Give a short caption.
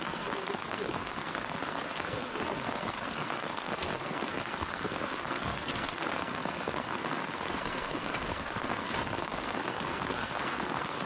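Steady rain pattering down.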